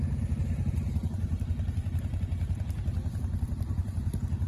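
Utility ATV engine idling steadily: a low, even rumble with no revving.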